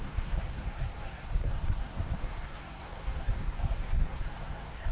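Handling noise from a dress being pulled on over a silicone doll: irregular low bumps and cloth rustling, over a faint steady hum.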